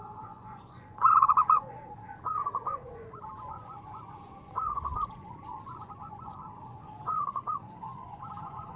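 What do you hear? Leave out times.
Zebra dove (perkutut) cooing.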